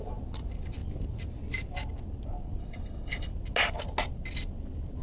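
Small spoon scraping and clicking against a steel bowl while scooping momo filling onto a dough wrapper, with faint scattered clicks and one sharper click nearly four seconds in.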